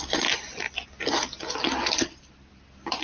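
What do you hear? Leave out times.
Crinkling and rustling with irregular sharp clicks as crinkly stuffing is pulled out of a black handbag.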